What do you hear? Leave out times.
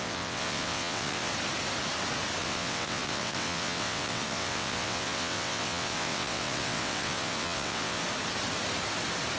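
River water rushing over rocks in rapids: a steady, unbroken noise of white water.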